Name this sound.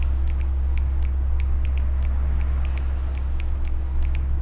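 ambience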